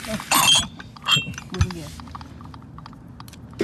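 Heavy glass ashtrays clinking as they are handled and set down on a table: a loud clink with a short high ring about half a second in, a second ringing clink just after a second, then a few light knocks.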